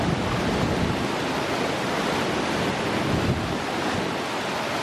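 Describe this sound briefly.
Loud steady rush of a waterfall and river rapids.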